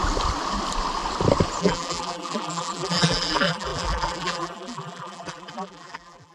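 Shallow rocky creek trickling over stones, fading out near the end.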